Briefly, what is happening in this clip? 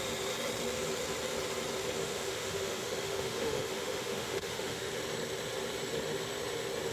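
Magic Bullet blender motor running continuously, blending chopped ginger and cooking oil into a paste.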